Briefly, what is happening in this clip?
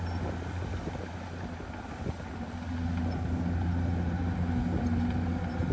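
Heavy diesel engine of earthmoving machinery running steadily with a deep low hum.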